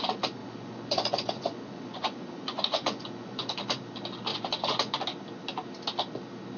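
Typing on a computer keyboard: quick runs of key clicks with short pauses between words.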